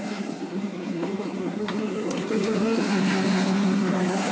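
A motor vehicle's engine running nearby with a steady hum that grows louder about three seconds in, with a few light clicks over it.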